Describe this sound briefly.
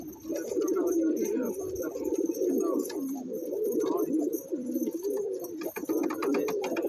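Domestic pigeon cooing in a long series of low, rolling bouts.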